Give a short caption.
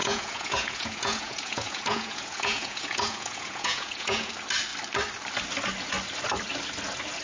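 Machete chopping and splitting bamboo.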